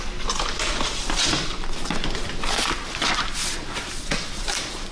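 Irregular clicks and rustles of things being handled at a metal school locker, about two a second.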